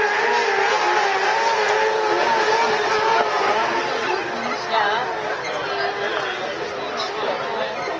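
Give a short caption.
Several crosscarts with motorcycle engines of up to 600 cc racing at once, their high-revving engines overlapping and rising and falling in pitch as they accelerate and ease off through the corners.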